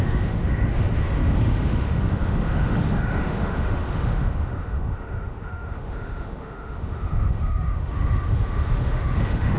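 A paragliding variometer beeping in a quick run of short tones that shift in pitch with the climb rate while thermalling, its pitch dropping somewhat in the second half. Steady wind rushes across the microphone and eases briefly a little past the middle.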